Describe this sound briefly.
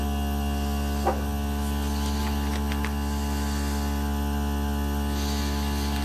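Nebulizing diffuser's replacement 12 V micro air pump running with a steady hum, driving the diffuser as it mists.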